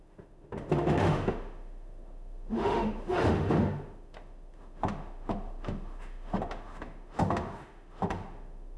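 Makita HS009G cordless circular saw being handled with its motor off while its base plate is tilted to a bevel: two longer scraping rubs, then a run of short clicks and knocks of the plate and its levers.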